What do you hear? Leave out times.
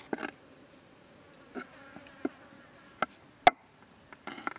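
Cleaver slicing fresh red chili into thin strips on a wooden chopping board.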